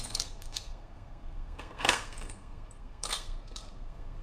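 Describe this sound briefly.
Small steel roller rocker arms clinking as they are picked up off a metal workbench and set into a cylinder head.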